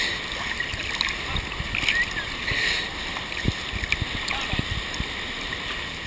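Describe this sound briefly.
Sea water sloshing and splashing around a camera held at the surface while a dog and a person swim, with irregular small knocks and splashes throughout.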